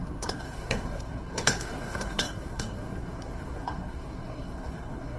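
Wooden pasta fork knocking and scraping against a stainless steel pot as cooked angel hair pasta is lifted out: several light clicks in the first three seconds, over faint steady frying from the electric wok.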